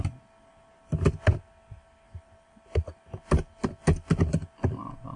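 Computer keyboard keys pressed in short, irregular bursts as a word is typed, with pauses of up to about a second between bursts. A faint steady hum runs underneath.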